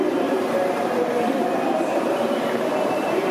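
Busy station platform ambience: the steady hum of a Shinkansen train standing at the platform, mixed with the murmur and footsteps of a crowd of passengers.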